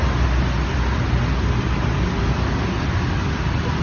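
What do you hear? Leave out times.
A steady low rumble with an even hiss over it, like a machine or fan running in the room.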